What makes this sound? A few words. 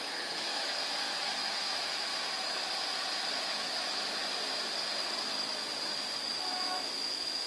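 insects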